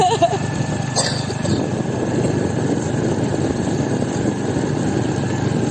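Steady low drone of motor scooter engines mixed with wind rush while riding along a road. A drawn-out shout ends just as it begins, followed by a brief vocal squeal, and there is a single click about a second in.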